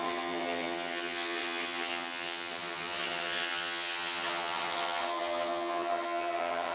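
Several R/C truggies racing, their small engines running at high revs in steady, high-pitched tones that shift slightly in pitch with the throttle.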